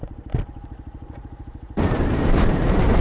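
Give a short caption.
Keeway RKV 125cc motorcycle engine running at low revs with an even pulse.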